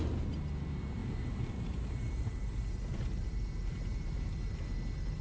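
Maule M7-235's six-cylinder Lycoming engine idling with the propeller turning slowly as the plane rolls out on the runway, heard from inside the cockpit as a low, uneven rumble. There is a brief click about a quarter second in, and a faint steady high whine throughout.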